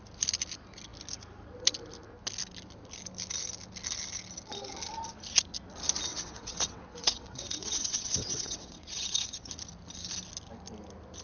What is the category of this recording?
Sound effects > Other mechanisms, engines, machines